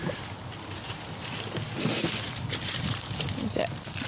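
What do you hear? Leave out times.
Soft rustling and scattered small clicks from hands and clothing handling an animal.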